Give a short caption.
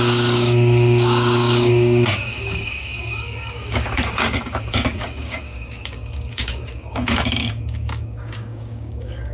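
Bench-mounted electric grinder's motor running with a steady hum while a black keychain wheel is held against its grinding drum.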